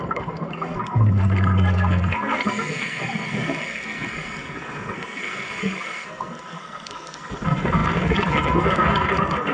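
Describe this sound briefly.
Scuba diver breathing through a regulator underwater: hissing inhalations alternating with rumbling bursts of exhaled bubbles, several breaths in a row.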